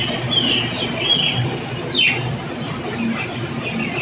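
Birds chirping in short calls, with one louder, quickly falling call about two seconds in, over a low steady background hum.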